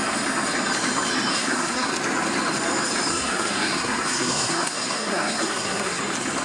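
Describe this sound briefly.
A 6 mm plastic straw bending machine running steadily: its rotary drum and straw clamps make a continuous rapid clatter.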